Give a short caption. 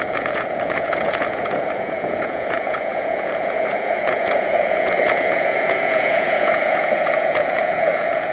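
Steady rushing wind and road noise from a bicycle riding through city streets, picked up by a GoPro action camera inside its housing, with many small clicks and rattles.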